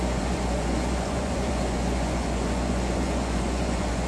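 Steady mechanical hum with an even hiss over it, unchanging throughout.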